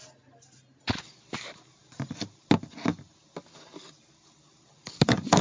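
Scattered short knocks, clicks and taps of hands handling a phone and a homemade speaker on a tabletop, with a quick cluster of sharper clicks near the end.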